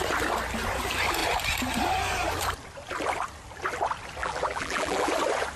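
Shallow water splashing as a plastic toy seahorse is swished through it by hand. About three seconds in the sound drops suddenly to a quieter, duller water sound.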